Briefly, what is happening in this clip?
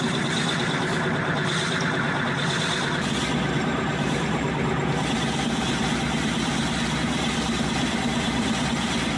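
Wood lathe running with a steady hum while a drill bit in a hand-held boring bar bores into the spinning green-wood workpiece. The higher cutting noise comes and goes as the bit is fed in and eased off.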